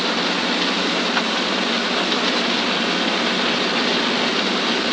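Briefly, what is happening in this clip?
Steady engine and road noise of a car driving, heard from inside the car.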